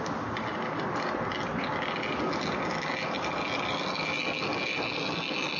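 Engine oil draining from a Triumph Daytona 765 motorcycle into a drain pan, a steady pouring trickle of liquid.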